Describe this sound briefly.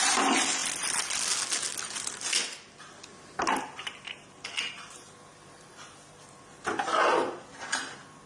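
Clear plastic wrapping crinkling and rustling in irregular bursts as small vacuum-cleaner accessories are unwrapped and handled, with a few sharp clicks and knocks of the plastic parts.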